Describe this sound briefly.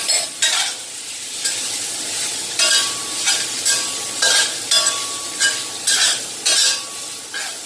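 Stir-frying in a steel wok.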